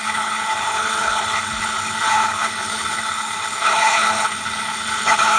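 Dremel rotary tool running steadily, spinning an olive-pit bead on a needle mandrel while a felt pad is pressed against it to polish it, with brief louder moments about two, four and five seconds in.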